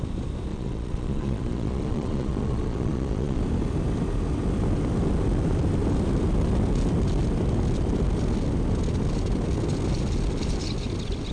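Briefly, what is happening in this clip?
Triumph Tiger 800's three-cylinder engine running while riding, its note rising and falling gently with the throttle, half buried under heavy wind rush on the microphone.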